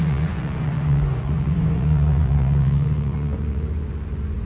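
Ferrari Monza's V12 engine running at low revs as the car pulls away, the note dipping and then climbing about one and a half seconds in and easing off toward the end.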